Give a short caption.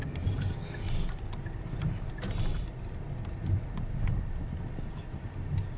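Car interior noise while driving slowly: a steady low rumble of engine and tyres, with a few faint clicks and rattles.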